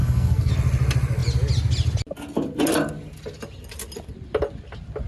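An engine idles with a steady low throb, cut off abruptly a little over one and a half seconds in. Then a key on a metal key ring jingles and clicks in a hand.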